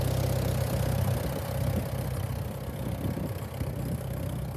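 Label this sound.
tractor engine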